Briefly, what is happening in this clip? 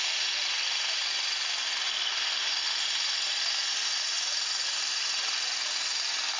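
Light super class pulling tractor's engine running flat out under full load while dragging the weight sled, a harsh, steady scream.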